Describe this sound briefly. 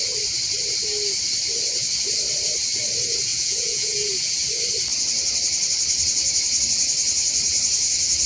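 Dense chorus of crickets, a steady high-pitched trilling.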